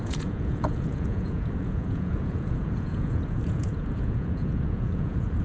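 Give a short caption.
Steady low rumbling noise with a few short sharp clicks and knocks scattered through it.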